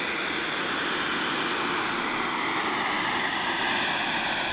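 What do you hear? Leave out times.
Twin 3D-printed ducted fans of an RC airboat, each spun by a 2200 kV brushless motor, running at speed with a steady jet-like rush.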